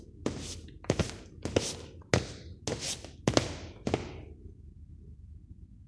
Footsteps - sneakers on concrete (walking)
Footsteps indoors on a concrete floor
concrete, indoors, walk, sneakers, walking, steps, Footsteps